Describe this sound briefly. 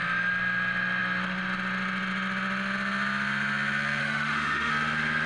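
An engine running steadily, its pitch stepping suddenly to a new level several times and drifting slowly in between, with a thin high whine above it.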